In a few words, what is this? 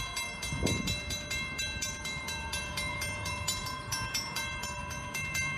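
crossing bell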